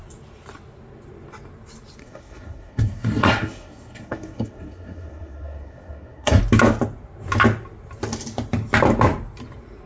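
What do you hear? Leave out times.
Plastic housing parts of a Teufel Bluetooth speaker clicking and knocking as they are pulled apart and set down on a wooden workbench.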